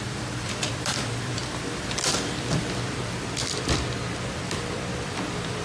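About five scattered, sharp hard-plastic clicks and knocks, the loudest a little before the middle, as a child lifts, tilts and grips a plastic shopping basket by its handles; a steady low hum runs underneath.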